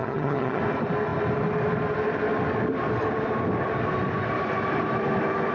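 An e-bike riding under electric motor power in pedal-assist level 4. A steady motor whine with a few tones rises slightly in pitch as it picks up speed, over the rumble of the 20-by-4-inch fat tires on pavement and rushing wind.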